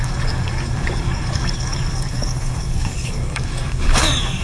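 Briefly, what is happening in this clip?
Baitcasting reel being cranked steadily while a buzzbait is retrieved, a low continuous whirring hum.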